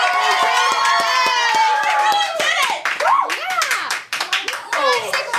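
Two girls cheering excitedly together, the first cheer drawn out for about two and a half seconds, with hand clapping, then breaking into shorter excited shouts.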